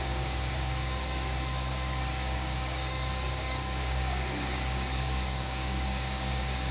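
Electric mini fan running steadily: a low motor hum with a faint steady whine over the rush of air.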